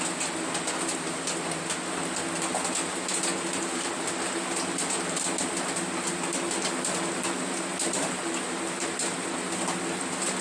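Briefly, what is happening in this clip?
A thick antimony potassium tartrate and thiocyanate mixture, boiled down to a small volume in a beaker on a burner at full heat, foaming and splattering with irregular sharp pops and crackles. A steady low hum runs underneath.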